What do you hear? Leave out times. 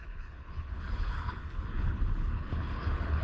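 Wind buffeting the microphone while riding a snowboard over tracked snow, with the hiss and scrape of the board sliding.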